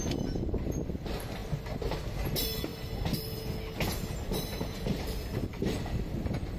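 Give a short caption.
Passenger train running out of the station, heard from the coach: a steady rumble of wheels on rail.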